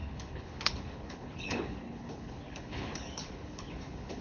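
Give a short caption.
Sulphur-crested cockatoos feeding on seed on a wooden railing: scattered sharp clicks and taps from beaks and claws, with a few faint short chirps.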